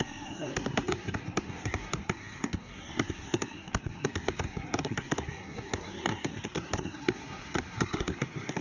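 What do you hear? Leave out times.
Fireworks finale: a dense barrage of bangs and crackling.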